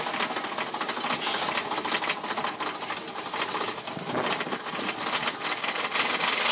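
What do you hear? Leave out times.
Mine-train roller coaster cars running along the track: a loud, continuous rattling clatter of the wheels on the rails.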